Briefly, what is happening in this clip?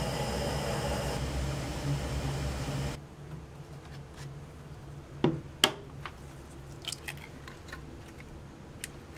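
Eggs cracked by hand one after another into a tub of pooled egg.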